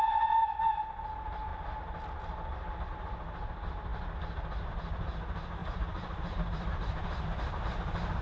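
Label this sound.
steam locomotive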